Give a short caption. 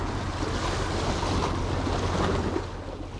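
Small sea waves breaking and splashing against shoreline rocks, surging louder and easing off in turn, with wind buffeting the microphone.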